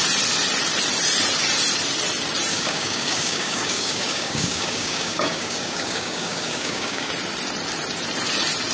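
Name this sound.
cooking food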